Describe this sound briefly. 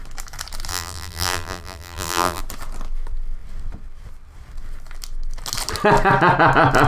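Plastic wrapping on a box of football trading cards and its packs being torn open and crinkled, in short irregular bursts with pauses between them.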